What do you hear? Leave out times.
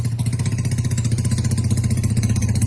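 Honda PCX 160 scooter's single-cylinder engine idling with a steady, fast, even beat.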